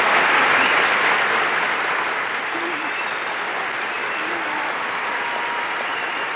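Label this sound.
applause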